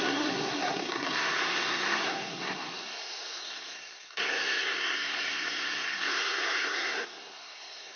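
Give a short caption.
Corded electric jigsaw cutting round holes through the thin steel top of an ammo can, running in stretches that stop and start several times.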